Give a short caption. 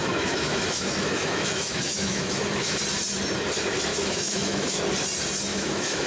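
Heavy loaded freight gondola cars rolling past.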